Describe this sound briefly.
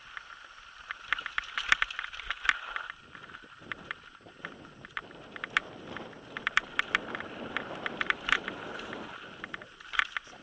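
Downhill mountain bike descending a rocky gravel trail at speed: a constant rattle and clatter of the bike over stones, with a rush of wind and tyre noise that swells and fades.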